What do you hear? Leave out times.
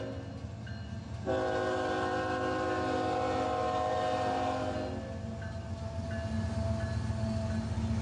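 Union Pacific diesel-electric freight locomotives running with a steady low engine rumble as they approach.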